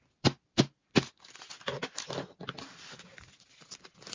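Three sharp clicks in quick succession, then a foil packet crinkling and tearing as it is torn open.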